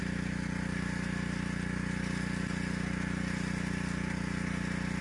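Small engine of a well-jetting rig running steadily at a constant speed, driving water down the well bore.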